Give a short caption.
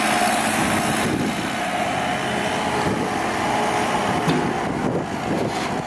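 Diesel engine of a 2006 Komatsu SK1020-5N skid steer, a Yanmar 3.3-litre four-cylinder, running steadily, its sound shifting a little now and then.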